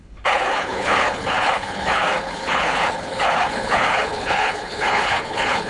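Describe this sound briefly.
Lionel O gauge Southern Pacific GS-4 Daylight 4-8-4 model steam locomotive running.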